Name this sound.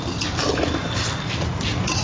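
cooking pan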